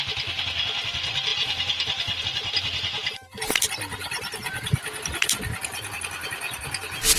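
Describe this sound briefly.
A small engine runs steadily with a low pulsing under a constant hiss.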